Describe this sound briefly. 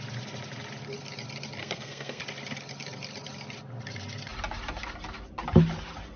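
Wire balloon whisk beating thick crepe batter in a stainless steel bowl: fast, continuous strokes, the wires rattling and scraping against the metal.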